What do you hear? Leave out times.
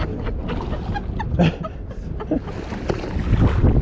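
Wind buffeting the microphone over sloshing, splashing sea water beside a boat, with scattered knocks and clicks as a fish is brought alongside and netted.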